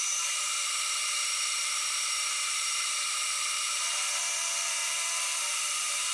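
Milling machine running, its end mill cutting a metal workpiece: a steady high-pitched whine with several steady tones.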